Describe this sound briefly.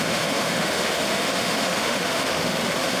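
Eurocopter EC135 P2+ helicopter running on the ground with its twin turboshaft engines and main rotor turning: a steady turbine and rotor noise.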